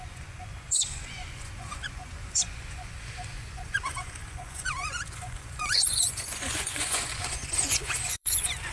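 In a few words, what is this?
monkey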